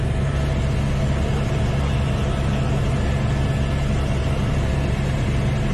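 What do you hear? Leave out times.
Helicopter in flight heard from inside the cabin: a loud, steady drone of engine and rotor with several constant hums layered in it.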